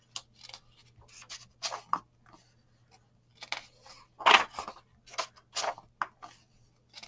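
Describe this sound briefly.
Paper pages of a paperback coloring book being handled and turned: soft, irregular rustles and light crackles.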